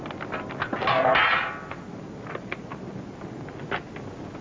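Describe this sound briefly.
Footsteps on pavement.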